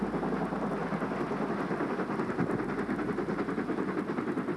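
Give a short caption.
South African Railways Class 15F steam locomotive working a passenger train: a steady rush of exhaust and running noise.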